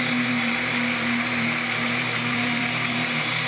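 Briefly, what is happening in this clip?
Electric motors and propellers of a Y6 coaxial multicopter (six rotors on three arms) in flight.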